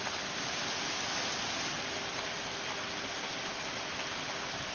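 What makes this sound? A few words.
hail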